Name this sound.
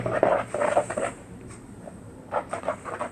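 slime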